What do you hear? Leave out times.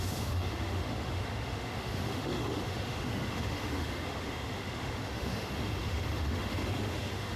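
Venice Simplon-Orient-Express passenger coaches rolling past on steel rails: a steady rumble of wheels on track with a faint high whine from the wheels.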